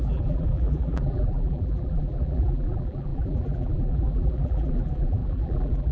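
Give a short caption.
Inside a moving FlixBus coach: a steady low rumble of engine and road noise.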